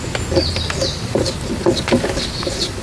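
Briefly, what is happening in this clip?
Knife cutting asparagus stalks on a wooden cutting board.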